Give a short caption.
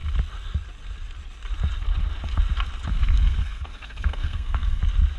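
Mountain bike clattering over rough trail on a fast descent: many irregular clicks and rattles over a steady low rumble.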